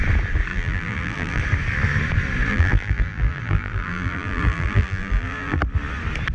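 Motocross bike engine running hard under race load, its revs climbing and falling, heard through a GoPro with heavy wind buffeting on the microphone. Two sharp knocks about half a second apart near the end.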